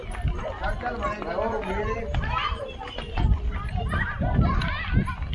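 Several voices of children and adults talking and calling out over one another, some of them high children's voices, with low rumbling on the microphone underneath.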